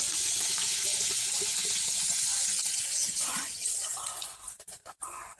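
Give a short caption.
Soda pouring out of an opened can into a stainless-steel sink, splashing at the drain and fizzing.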